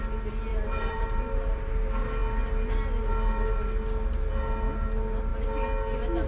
Brussels, Bells Rue Vanderkindere
Les cloches Rue Vanderkindere/
By JM Charcot.
Uccle, Belgium